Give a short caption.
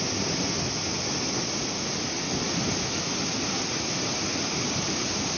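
Saltos del Monday waterfall in heavy flow.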